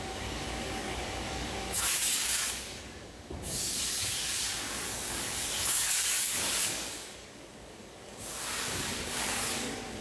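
Compressed-air blow gun hissing in about five separate blasts of a second or two each, cleaning freshly turned steel parts at a CNC lathe, over the steady hum of the shop's machines.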